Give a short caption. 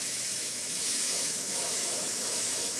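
Airbrush spraying paint on compressed air.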